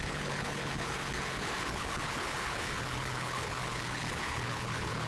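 Steady wind and road noise over a car-mounted camera at track speed, with the Subaru Impreza RA's turbocharged flat-four engine running faintly underneath through a stainless exhaust; its note steps down a little about one and a half seconds in.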